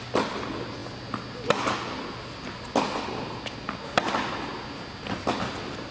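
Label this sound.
tennis ball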